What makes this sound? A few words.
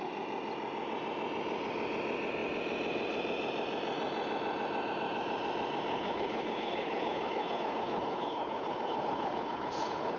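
truck horn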